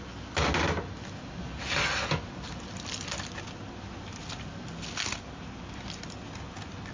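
Aluminium foil crinkling as it is pulled open around a steamed fish, with a few sharp clinks. The loudest clink comes about half a second in and another a little past halfway.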